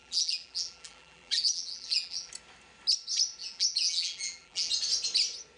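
A small bird chirping: repeated short runs of high, rapid chirps with brief gaps between them.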